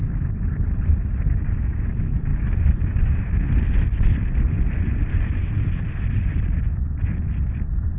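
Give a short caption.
Yamaha XT660Z Ténéré's single-cylinder engine running at riding speed on a gravel track, under heavy wind rumble on the bike-mounted camera's microphone.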